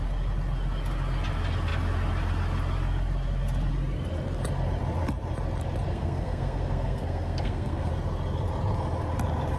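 Semi truck's diesel engine running under way, a steady low drone heard from the cab, with the engine note rising about three and a half seconds in. Occasional light clicks sound over it.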